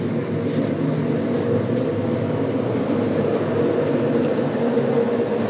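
An unidentified machine running with a steady mechanical hum, several low tones held evenly throughout.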